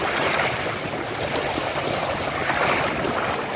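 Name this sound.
waves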